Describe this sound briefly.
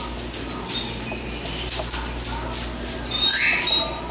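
Wire-mesh live-catch cage trap clicking and rattling in irregular clusters as a trapped gray squirrel clings to and moves against the mesh.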